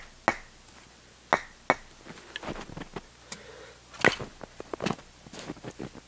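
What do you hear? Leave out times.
Axe chopping wood.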